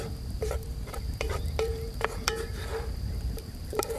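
A spoon stirring vegetables in a cast iron Dutch oven: about eight irregular knocks against the pot, each leaving a brief metallic ring. Insects chirr steadily in the background.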